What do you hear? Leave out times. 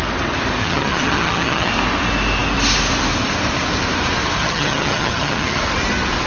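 A bus engine idling with a steady low rumble over street traffic.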